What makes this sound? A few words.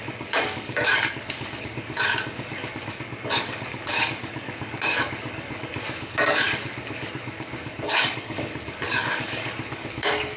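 stirring spoon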